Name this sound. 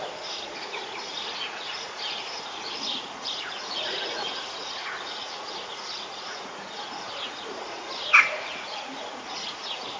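birds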